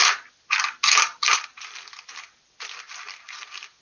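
A quick series of short rustling, scraping strokes from craft supplies being handled, four louder ones in the first second and a half, then softer ones.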